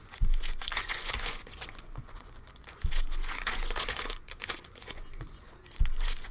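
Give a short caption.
Foil wrappers of 2020 Bowman Chrome card packs crinkling and tearing as they are opened by hand. Three dull thumps are the loudest moments.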